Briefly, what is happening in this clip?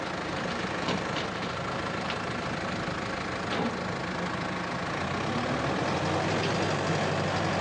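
2016 New Holland T4.65's four-cylinder turbocharged diesel engine running as the tractor is driven.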